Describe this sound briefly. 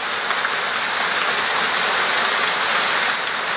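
Small mountain waterfall splashing into a shallow rock pool: a steady rush of falling water.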